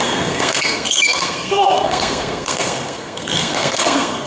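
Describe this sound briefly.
Badminton doubles rally in a reverberant sports hall: sharp racket strikes on the shuttlecock at irregular intervals, with shoes squeaking on the court floor and voices in the background.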